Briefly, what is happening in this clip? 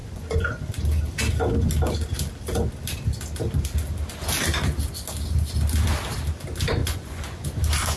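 Small wood fire crackling and popping in an open hearth grate as split kindling is handled and laid on, with irregular sharp clicks over a low rumble that grows as the fire takes.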